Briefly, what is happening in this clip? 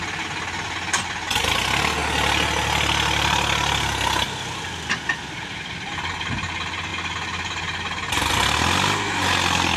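Diesel engines of a Sonalika tractor and a JCB backhoe loader running under load as the backhoe pushes the mud-laden trailer.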